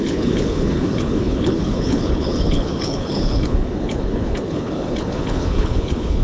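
Surf breaking and washing up the beach, with wind rumbling on the microphone and a faint ticking of about two a second from a spinning reel being cranked as a fish is reeled in.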